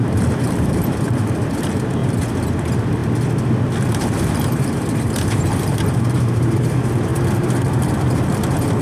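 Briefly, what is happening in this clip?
Cabin noise of an Airbus A330-300 on its landing roll: a steady rumble of engines, airflow and wheels on the runway.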